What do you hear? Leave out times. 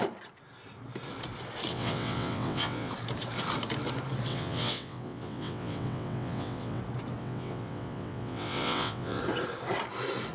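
Hand tools clinking and rattling on and off, with scattered sharp clicks and knocks, over a steady low hum.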